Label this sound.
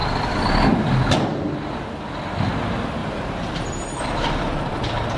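diesel truck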